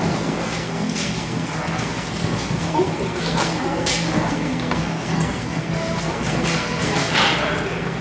The Home Depot Emeryville 3.
The Home Depot Emeryville